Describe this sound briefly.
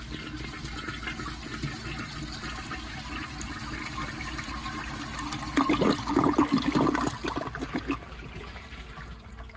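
1955 Eljer Duplex toilet flushing, its bowl water swirling down the trapway.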